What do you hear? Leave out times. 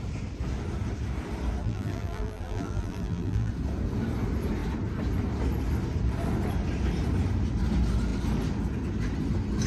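Freight cars rolling past on jointed track.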